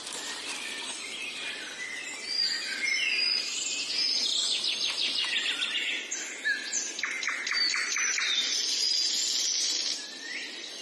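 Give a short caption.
An elephant feeding on bamboo.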